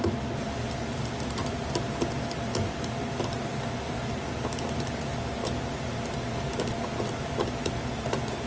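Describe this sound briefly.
Scattered small clicks and taps of batteries being fitted into a Woody talking toy's plastic voice box.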